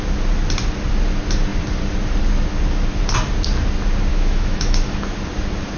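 Computer mouse clicking: about five short, sharp clicks at irregular spacing, some in quick pairs, over a faint steady low hum.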